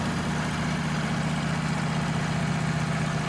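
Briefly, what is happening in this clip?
Wood-Mizer LT15 portable band sawmill running steadily, its sawhead engine humming.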